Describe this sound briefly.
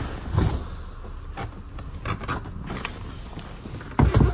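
Irregular knocks and clicks of objects being handled.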